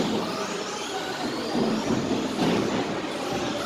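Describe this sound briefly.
Several electric short course RC trucks racing: the motors whine up and down as the cars accelerate and brake, with tyre noise on a concrete floor.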